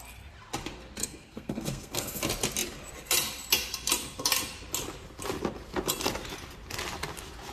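Paper mail being handled: magazines and envelopes rustling and shuffling as a hand rifles through a stuffed metal mailbox, with irregular clicks and taps.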